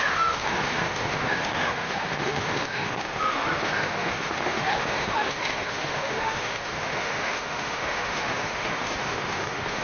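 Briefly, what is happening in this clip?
Steady rain falling on pavement and roofs, a continuous even hiss and patter.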